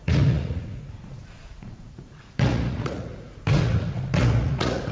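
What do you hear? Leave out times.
Basketball bouncing on a hardwood gym floor in irregular runs of two to four bounces, each bounce ringing on in a long echo through the empty hall.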